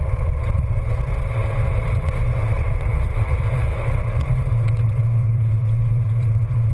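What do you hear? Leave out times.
Steady low rumble of wind buffeting the microphone of a camera riding on a fast-moving kite buggy in a storm, mixed with the buggy's wheels running over wet ground. The rumble shifts in strength a few times.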